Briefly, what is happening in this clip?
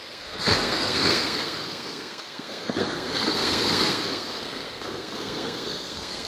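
Sea waves surging and washing.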